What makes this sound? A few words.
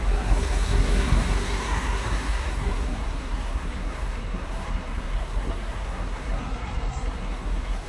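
bus engine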